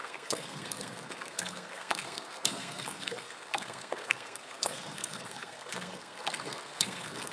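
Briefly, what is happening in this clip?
Stream water trickling and splashing over rocks, fairly faint, with many small drips and splashes scattered through it.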